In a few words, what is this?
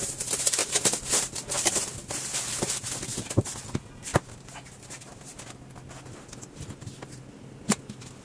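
plastic wrap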